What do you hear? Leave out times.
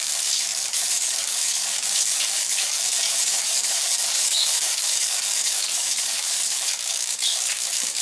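Homemade water printer running: a steady splashing hiss of falling water, with faint scattered clicks.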